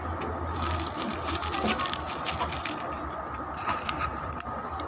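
Crisp chicharon (fried pork rinds) being crunched while eating: irregular crackles, coming thicker from about a second in.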